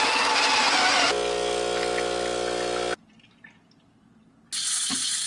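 Home espresso machine's pump running as a shot is pulled: a rushing, gurgling stretch, then a steady buzz that stops abruptly about two and a half seconds in. After a short quiet, a burst of hissing near the end.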